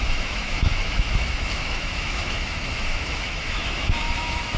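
Water slide's flow pouring out of the flume exit into the splash pool: a steady rush of water. A few short low thumps cut through it, about a second in and again near the end.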